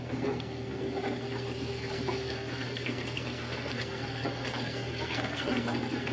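Road roller engine running steadily with a constant low hum, and sharp clicks scattered throughout.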